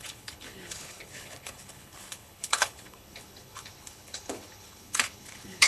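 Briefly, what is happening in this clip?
Hands working EZ-Cool foam insulation during a van install: scattered taps, clicks and rustles.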